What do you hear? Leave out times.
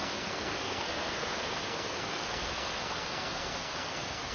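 Shallow, rocky creek rushing over stones.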